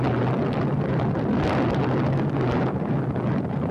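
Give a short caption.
Wind rushing over the microphone of a phone on a moving motorcycle, with the motorcycle's engine running steadily beneath it.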